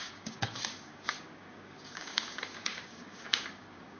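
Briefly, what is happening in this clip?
Sheets of paper being turned over and smoothed flat on a desk.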